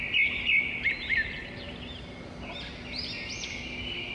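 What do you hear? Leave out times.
Small birds chirping.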